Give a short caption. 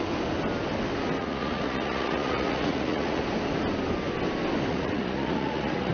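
Onboard audio of a Wing Wing Z-84 flying wing in a low pass: a loud, steady rush of wind over the airframe with faint whines from its Emax 2205 2600kv brushless motor and propeller sliding slowly down in pitch.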